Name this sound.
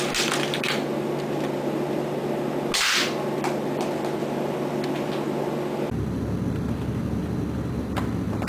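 airsoft rifle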